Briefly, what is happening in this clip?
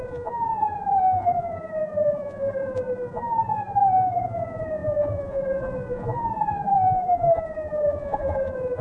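Fire engine siren heard from inside the moving vehicle, with a steady engine drone underneath.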